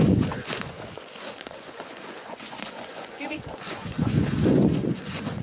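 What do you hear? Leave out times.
Footsteps and snapping twigs through dry forest undergrowth, with sharp cracks scattered throughout and several louder swells of brushing and trampling.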